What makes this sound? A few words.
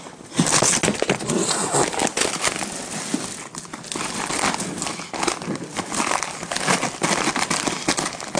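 wrapping paper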